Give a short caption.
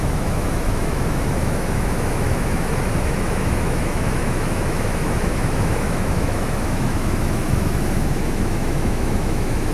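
Swollen, muddy river in flood rushing past: a steady noise of churning water.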